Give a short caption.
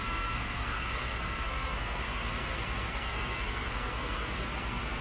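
Fire engine's diesel engine running steadily at pumping speed to drive its water pump, a continuous low rumble with a faint steady whine above it.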